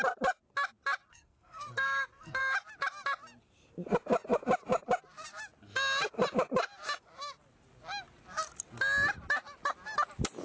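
A flock of Canada geese honking, many short calls overlapping and repeating, with a few sharp knocks near the end.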